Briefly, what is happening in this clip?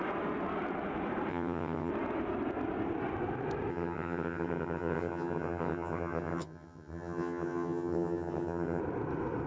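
Jet noise from a nine-plane formation of Snowbirds CT-114 Tutor jets, each with a single turbojet, flying overhead: a steady rumbling rush whose tone slowly shifts.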